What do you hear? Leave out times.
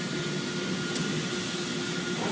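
Preco CNC laser cutting machine running: a steady hiss with a hum of two held tones.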